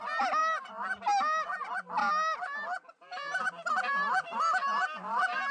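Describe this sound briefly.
Several hand-blown goose calls honking and clucking hard and without let-up, imitating Canada geese to draw in a flock.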